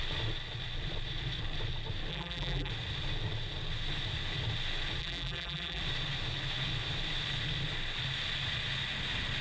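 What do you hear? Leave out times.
Wind rushing over a camera mounted on the wing of an ASK 21 glider.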